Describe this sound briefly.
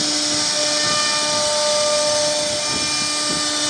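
CNC router spindle running, its bit cutting a carved pattern into a wooden panel with a steady hiss.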